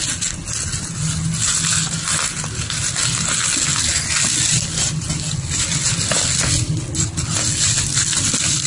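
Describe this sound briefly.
Plastic bubble wrap being crinkled and pulled off a small boxed item, with irregular crackles and rustling throughout. A steady low hum runs underneath.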